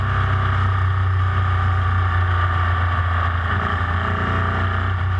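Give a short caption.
Formula Vee's air-cooled 1200 cc Volkswagen flat-four engine running hard under race load, heard from onboard the car. Late on.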